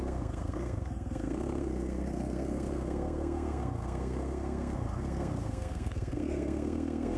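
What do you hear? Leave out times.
Single-cylinder four-stroke KTM 450 XC-F dirt bike engine running on and off the throttle, its revs rising and falling continually as it climbs and turns along dirt single track.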